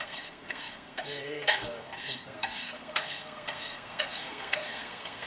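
Food sizzling on a griddle, with a utensil scraping in short strokes about twice a second.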